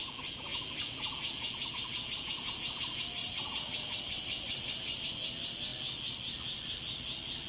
明峰村, Beinan Township - Morning in the mountains
Morning in the mountains, Cicadas sound, Birdsong, Traffic Sound
Zoom H2n MS +XY